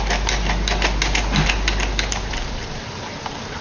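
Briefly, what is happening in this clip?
Wire whisk stirring cake batter in a glass dish, its wires clicking against the glass.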